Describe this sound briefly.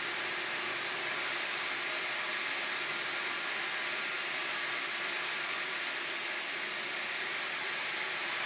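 Sawmill band saw running steadily while ripping a long timber lengthwise: an even, loud machine noise with a constant whine.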